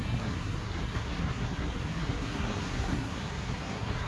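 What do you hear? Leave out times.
Wind buffeting the microphone over the steady wash of ocean surf against a rock shelf.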